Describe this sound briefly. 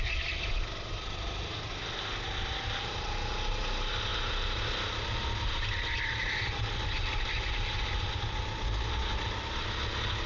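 Cadet racing kart engine running at race speed, its pitch climbing slowly and dropping again several times as it accelerates and slows around the circuit, over a steady rushing noise.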